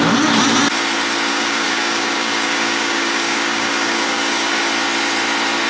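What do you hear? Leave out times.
An engine running steadily with an even hum.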